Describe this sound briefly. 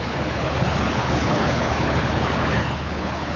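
Industrial ore-handling machinery running.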